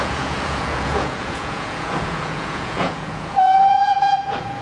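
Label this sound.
train whistle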